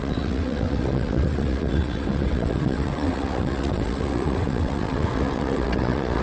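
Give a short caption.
City street traffic rumble with a PCC streetcar approaching on its rails, plus a few sharp clicks.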